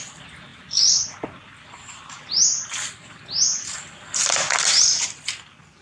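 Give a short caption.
A small bird calling over and over.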